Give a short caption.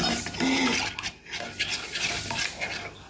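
Metal spoon stirring thin batter in a plate, scraping and clinking irregularly against the plate.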